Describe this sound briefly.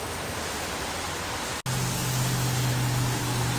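Steady rushing hiss of heavy rain and tyre spray from traffic on a wet freeway.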